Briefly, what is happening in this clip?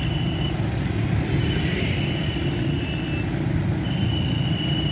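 Dense motorcycle and small-vehicle traffic: many engines idling and pulling away together in a steady rumble.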